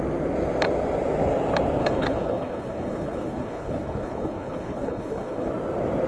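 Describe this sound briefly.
Wind rushing and buffeting over an action camera's microphone as it rides along on an electric scooter, mixed with road and traffic noise.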